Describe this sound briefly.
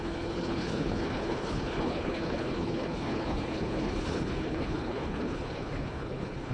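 Motorcycle engine running under way on a mountain road, its pitch drifting up and down with the throttle, with wind rushing over the microphone.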